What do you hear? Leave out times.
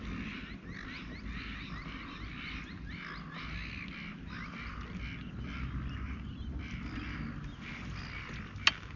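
A flock of birds calling and chattering together, a dense, unbroken run of short chirps and squawks, over a low rumble of water and wind.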